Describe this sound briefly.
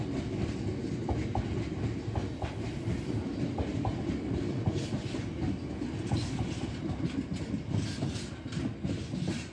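Freight train of biomass hopper wagons rolling past at a level crossing: a steady rumble with the clickety-clack of wheels over rail joints and occasional short squeaks.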